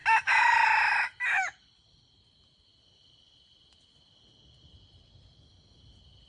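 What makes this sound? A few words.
rooster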